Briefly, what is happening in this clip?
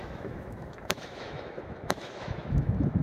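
Many fireworks going off at once across a neighbourhood: a continuous dense crackle of bangs, pops and shell bursts.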